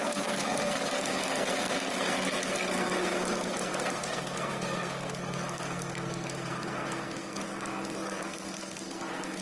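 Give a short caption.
Saito FG-60R3 three-cylinder 60cc petrol radial engine of a large model plane running at low throttle while it taxis, its pitch shifting up and down.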